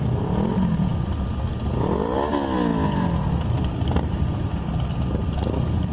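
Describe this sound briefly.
Traffic: a steady low engine rumble.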